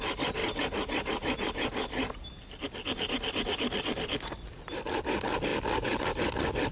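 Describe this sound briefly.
Small folding hand saw cutting through a green stick in three runs of fast back-and-forth strokes.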